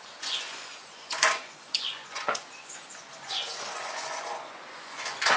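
Small plastic toy pieces giving a few sharp, irregularly spaced clicks and taps as they are fitted together by hand.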